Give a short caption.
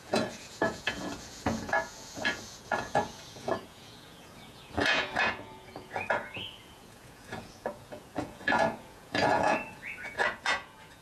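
Metal clinks and knocks as a painted metal side plate is worked onto the shafts and frame of a Suffolk reel lawnmower during reassembly, in irregular clusters.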